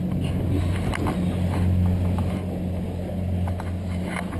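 Suzuki outboard motor idling, a steady low hum, with two short sharp knocks, one about a second in and one near the end.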